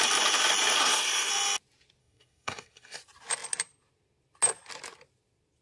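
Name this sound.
drill press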